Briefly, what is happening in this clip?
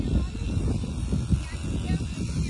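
Electric sheep-shearing clippers running steadily as a fleece is shorn, partly covered by heavy, gusty wind noise on the microphone.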